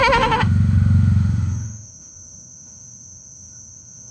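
A goat bleats once, a quavering call of about half a second, over the low hum of an engine running; about two seconds in these stop and give way to crickets chirring steadily in a high, thin tone.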